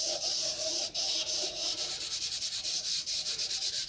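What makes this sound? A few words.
pastel on paper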